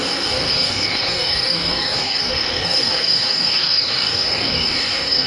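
Lathe cutting tool turning a steel shaft, metal on metal, a steady loud high-pitched squeal over a dense rushing noise.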